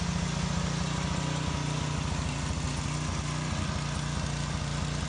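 Single-cylinder Briggs & Stratton engine on a Brute pressure washer running steadily at a constant speed, with vegetable oil in the crankcase instead of motor oil.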